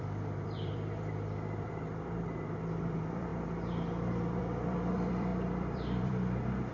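Steady low hum of a running engine, shifting a little in pitch, with short high chirps that fall in pitch every one to two seconds.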